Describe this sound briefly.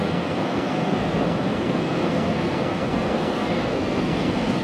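Freight train's wagons rolling past on the rails: a loud, steady rumble and wheel noise.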